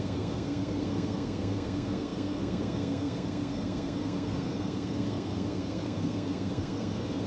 stolzembourg, SEO, hydroelectric powerplant, turbine
Inside the under earth tunnel of the SEO hydroelectric power plant named: Kaverne. The sound of a working turbine.
Thanks to SEO engineer Mr. Schuhmacher for his kind support.
Stolzemburg, SEO, Wasserkraftwerk, Turbine
Im unterirdischen Tunnel des SEO-Kraftwerks mit dem Namen: Kaverne. Das Geräusch von einer arbeitenden Turbine.
Dank an den SEO-Techniker Herrn Schuhmacher für seine freundliche Unterstützung.
Stolzemburg, SEO, centrale hydraulique, turbine
Dans le tunnel souterrain de la centrale SEO que l’on appelle : la caverne. Le bruit d’une turbine qui tourne.
Merci à M. Schuhmacher, le technicien de SEO pour son aimable soutien.